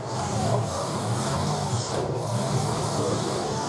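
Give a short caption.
Several full-size demolition derby cars' engines running hard together, their pitch rising and falling as they revv while shoving into one another.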